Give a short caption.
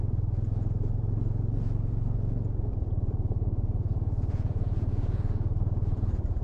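Bajaj Dominar 400 single-cylinder engine running steadily while under way, a loud low rumble.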